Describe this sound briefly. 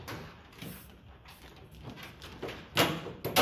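Hands working a Bimini top's pole-mount hardware.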